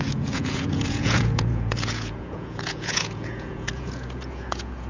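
Fingers scraping and poking crumbly dry dirt close to the microphone, giving scattered small clicks and crackles over a low hum.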